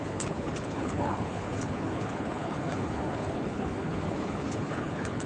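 Steady background noise with faint voices and a few light clicks.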